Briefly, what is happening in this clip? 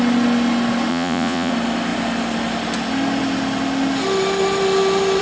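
Truck-mounted crane's engine running as it lifts a cut section of redwood trunk.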